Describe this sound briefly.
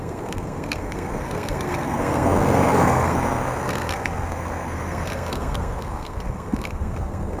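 A coach bus passes in the opposite lane.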